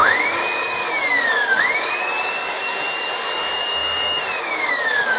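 Rebuilt Electrolux 302 vacuum cleaner brushed motor, with a new bearing and new carbon brushes and no fans fitted, test-run on the bench. It starts suddenly and spins up with a rising whine, dips and picks up again just under one and a half seconds in, then runs with a steady high whine. About four seconds in it is switched off and winds down with a falling whine; the motor runs, and its noise is "not too bad".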